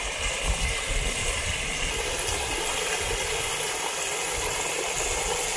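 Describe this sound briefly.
A stream running steadily.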